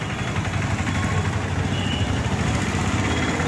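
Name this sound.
road traffic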